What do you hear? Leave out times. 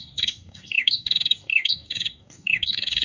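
A caged female prenjak singing in bursts of rapid, sharp, high chirps.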